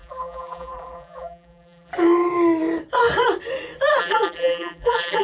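A woman crying in grief: a held moan, a short pause, then a long wailing cry that breaks into sobs.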